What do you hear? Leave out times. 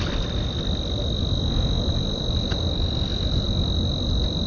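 Insects droning in the weeds.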